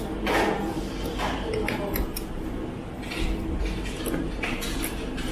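Light, irregular clicks and taps of metal tweezers and small screws against a clear acrylic case during assembly.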